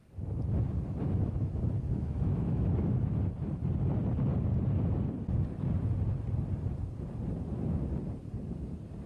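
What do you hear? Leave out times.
Wind buffeting the microphone.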